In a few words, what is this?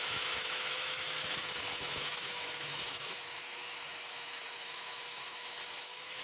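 angle grinder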